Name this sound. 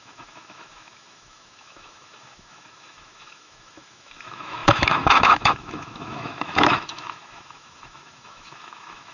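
fishing reel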